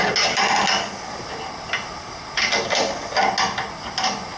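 Light clicks and knocks of an Incra miter gauge and its fittings being handled on a saw's metal sliding table: a quick cluster in the first second, a pause, then scattered clicks again over the last two seconds.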